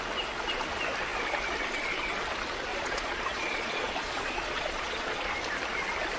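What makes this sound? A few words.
stream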